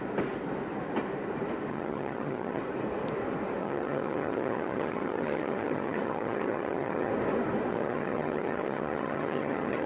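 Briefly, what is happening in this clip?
Train hauled by steam locomotive C57 144 running steadily, a continuous rolling rumble with wheels clacking over rail joints.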